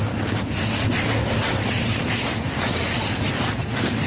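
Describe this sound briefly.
Rubbing and wind noise on a handheld phone's microphone as the person walks.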